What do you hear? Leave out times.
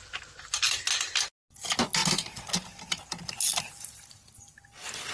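Scattered metallic clicks and clinks of a ratchet and socket worked on the bolts of a Honda Monkey 125's engine side cover, a few of them ringing briefly.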